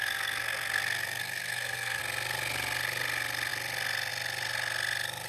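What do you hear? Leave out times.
Scroll saw running, its blade reciprocating through a double-stacked wooden board as it cuts tight internal curves, over a steady motor hum. The cutting sound dips for moments several times as the work is turned and fed.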